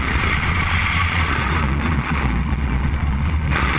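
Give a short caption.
Loud, steady rush of freefall wind buffeting a helmet-mounted camera's microphone during a skydive.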